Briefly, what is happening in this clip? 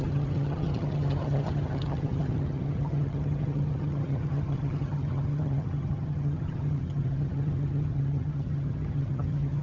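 Steady wind buffeting the microphone aboard a small sailing catamaran under way, with a deep rumble and the wash of water around the hulls.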